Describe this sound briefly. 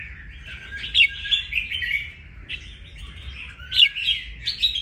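A red-whiskered bulbul, newly wild-caught and about a week in its cage, singing and chattering: quick chirping phrases and short whistled glides, almost without a break.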